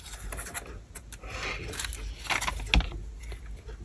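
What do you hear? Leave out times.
Scissors cutting paper: faint, irregular snips and paper rustling.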